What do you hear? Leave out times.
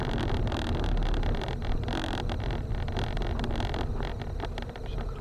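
A car driving over a rough, broken unpaved road, heard from inside the cabin: steady engine and tyre rumble with scattered knocks and rattles from the body and suspension over the bumps.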